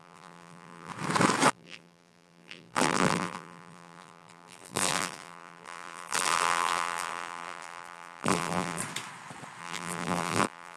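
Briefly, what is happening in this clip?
Handfuls of small plastic beads and toys clattering on a hard floor, played in reverse.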